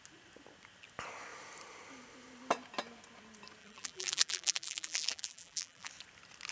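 Crinkly plastic snack wrapper crackling as it is handled, in two spells, one in the middle and one near the end, after a single sharp knock a little over two seconds in.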